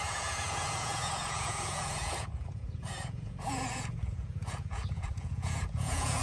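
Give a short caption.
Huina RC excavator's electric motors and gearboxes whining as it drives on its tracks and works its arm.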